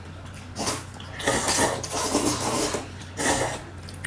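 A man's sharp, noisy breaths and sniffs while eating something very spicy: one short one about a second in, a longer run, then another near the end.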